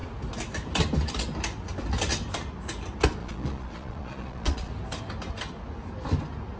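Irregular clicks and knocks, a dozen or more and unevenly spaced, over a steady low rumble; the sharpest knock comes a little past the middle.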